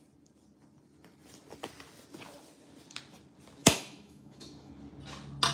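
Black disposable gloves being pulled on: soft rubbery rustling and stretching, with one sharp snap about three and a half seconds in as a cuff springs back against the wrist, and a louder knock near the end.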